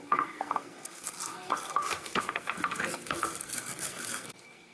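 Stiff-bristled brush scrubbing a drill's metal gear housing in a tub of soapy water, with splashing and a string of sharp knocks as the part is handled against the tub; it stops abruptly near the end.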